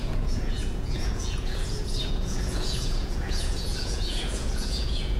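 Birds chirping, with many short, quick calls over a steady low background rumble.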